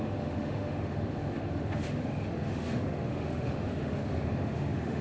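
Steady rumble of a Hitachi elevator car travelling upward, heard from inside the car.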